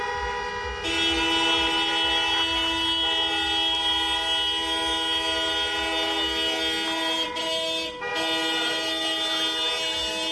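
Several vehicle horns held down together, sounding as a loud steady chord of mixed pitches. More horns join about half a second in, and some cut out briefly near the end.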